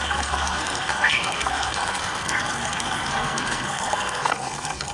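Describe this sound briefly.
Water of a small stream trickling and splashing over a log, frothing into bubbles.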